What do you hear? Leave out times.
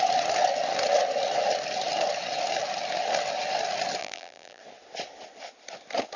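Hand ice auger boring through river ice: a steady grinding scrape of the blades cutting.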